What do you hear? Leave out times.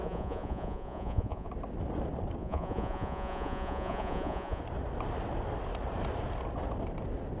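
Wind rushing over a wing-mounted camera's microphone as a hang glider flies in strong, gusty wind: a steady rushing noise that swells and eases.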